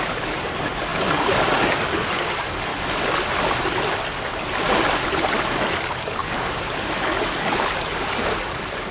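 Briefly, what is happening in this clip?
Small waves lapping on a sandy shore.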